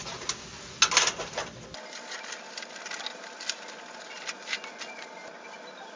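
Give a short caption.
Sheet-steel plates of a handmade flat-pack camping stove clinking and knocking together in irregular sharp clicks as they are taken apart and packed into a fabric carry bag.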